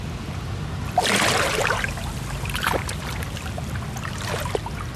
Beach for Dogs, Gdańsk, Poland - (845 AB DPA) Calm waves at the beach for dogs
Recording of waves at the beach. This has been done simultaneously on two pairs of microphones: MKH 8020 and DPA 4560.
This one is recorded with a pair of DPA 4560, probably not a precise AB with mic hanging on the bar, on Sound Devices MixPre-6 II.
województwo pomorskie, Polska, October 2021